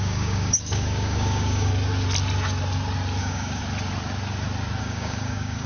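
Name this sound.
vehicle engine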